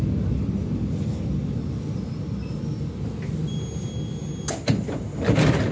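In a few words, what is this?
electric train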